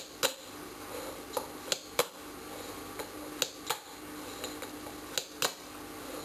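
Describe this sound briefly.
Fingerboard (miniature finger skateboard) clattering on a hard tabletop and a book.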